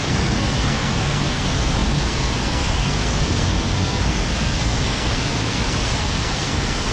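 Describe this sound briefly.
Steady hiss of rain and tyres on a wet road.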